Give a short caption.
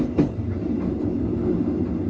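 Passenger train running along the line: a steady low rumble of wheels on the rails, with scattered irregular clicks as the wheels pass over rail joints.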